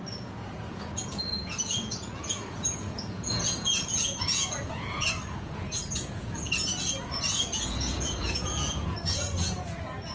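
Small ride train's cars rolling past slowly on narrow curved track: a low running rumble with many short, sharp wheel squeaks and clicks.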